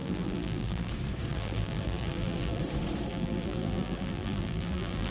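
Steady rushing of water from a waterfall pouring into a polar bear pool, a constant low rumbling noise with no distinct splashes standing out.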